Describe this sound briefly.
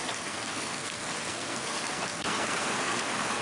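Heavy rain falling steadily on wet stone paving and grass, a dense even hiss of drops.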